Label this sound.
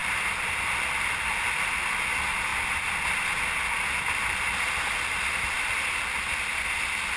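rushing noise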